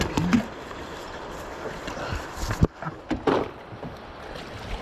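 Handling knocks and clatter aboard a small fishing boat while a fish is being landed: a few clicks and knocks at first, a sharp knock nearly three seconds in, and a short rush of noise just after it.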